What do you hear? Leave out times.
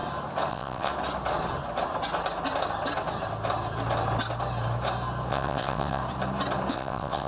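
M47 Patton tank's air-cooled Continental AV-1790 V12 being cranked over on its starter for a cold start, a steady low whirring hum with clattering clicks, not yet catching, with vodka poured into the intake as starting fluid.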